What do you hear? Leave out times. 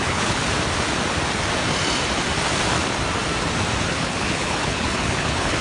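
New York City subway train on the far track of an underground station.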